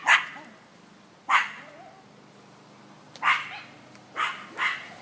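A dog barking: about six short barks, two in quick succession at the start, one one and a half seconds in, then three more in the second half.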